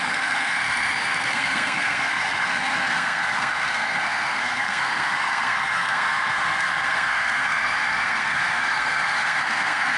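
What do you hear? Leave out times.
N scale model locomotive's DCC sound decoder playing a steady running-locomotive sound through its tiny onboard speaker, tinny with little bass and a steady tone in it.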